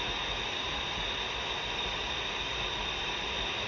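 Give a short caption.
Steady hiss of static from a C. Crane Skywave SSB 2 portable radio's speaker, tuned to the 124.100 MHz air band with no station transmitting.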